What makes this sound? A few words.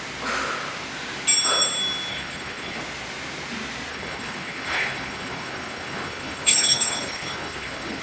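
bell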